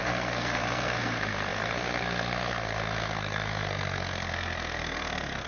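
Tractor's diesel engine running hard under heavy load as it pulls through deep mud, black exhaust smoke showing it working at full fuel. A steady, deep engine note that holds its pitch.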